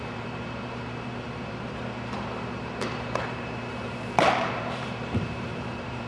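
Steady hum of the building's ventilation, with a couple of faint clicks and, about four seconds in, a single sharp pop of a thrown baseball smacking into a glove, followed by a softer low thump a second later.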